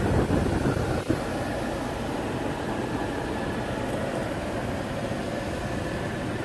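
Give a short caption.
2017 Honda Pilot's V6 idling, heard steadily from inside the cabin along with the climate fan blowing.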